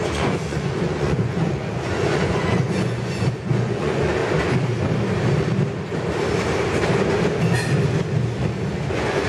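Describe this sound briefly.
Freight cars rolling past at close range: a steady rumble of steel wheels on rail, with repeated clicks over rail joints and a few brief high squeals.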